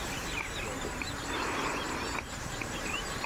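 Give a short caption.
Outdoor wildlife ambience: many short, sharp bird chirps repeating throughout, with a faint insect buzz, over a steady low rumble.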